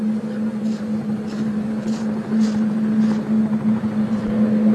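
Tandem-rotor military helicopter hovering low, its turbines and rotors giving a steady low hum over a rushing noise, with a pulsing whoosh of the blades in the middle.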